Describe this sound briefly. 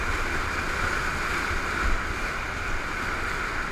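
Whitewater rapids rushing steadily around a kayak in a rock gorge, heard from close on the water, with a low rumble underneath.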